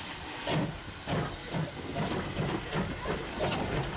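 GWR 1366 class 0-6-0 pannier tank steam locomotive starting away: a hiss of steam, then exhaust chuffs from about a second in, the beats quickening to roughly three a second.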